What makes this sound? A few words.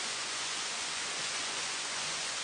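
waterfall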